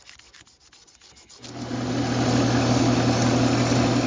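Quick rubbing strokes by hand on a bloodwood pen blank. About one and a half seconds in, a Craftsman wood lathe switches on and runs with a steady hum, while 400-grit sandpaper hisses against the spinning blank's super-glue finish.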